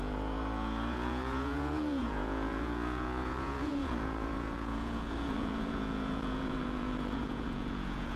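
Motorcycle engine accelerating through the gears. Its pitch climbs and drops at an upshift about one and a half seconds in, climbs again and drops at a second upshift about three and a half seconds in, then holds steady at cruising speed.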